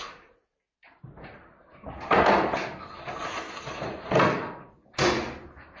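Sharpened steel trowel scraping along glued fiberglass canvas on a drywall window reveal, trimming off a strip: a faint stroke, then three louder scraping strokes, the loudest about two and a half seconds in.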